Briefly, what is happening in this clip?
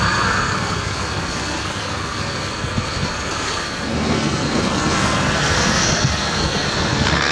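Ford F750 bucket truck running, with its hydraulics working the Versalift VN50I aerial boom as it folds and swings out: a steady engine and pump drone.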